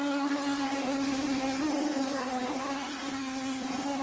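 Engines of a pack of Legends race cars running at high revs around a short oval track, a steady overlapping engine note with small shifts in pitch as the cars go by.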